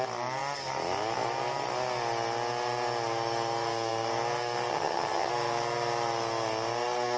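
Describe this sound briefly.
Chainsaws running at high throttle, freehand ripping lengthwise through a hardwood log; the engine pitch wavers up and down as the cut loads the saws.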